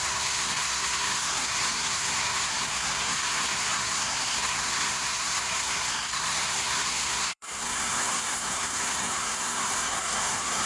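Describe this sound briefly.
Engines running steadily at idle, with an even low throb.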